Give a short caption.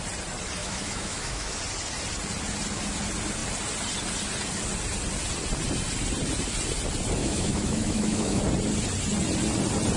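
A motor vehicle moving along a flooded road: steady engine and street noise with water sloshing.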